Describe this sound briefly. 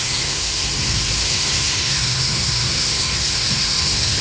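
Steady hiss of water forced out as a fine mist from the nozzles of a hand-held spray boom fed by a power sprayer.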